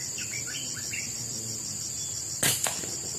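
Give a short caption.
A steady high-pitched insect chorus.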